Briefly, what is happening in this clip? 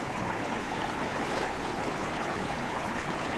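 Steady rushing water.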